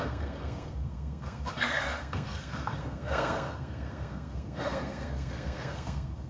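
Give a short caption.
A woman's hard breathing while doing forearm plank rotations.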